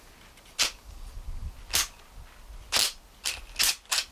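About six sharp knocks, irregular and roughly a second apart with the last few closer together, from the carburettor just removed from a Mountfield mower being knocked about on the workbench.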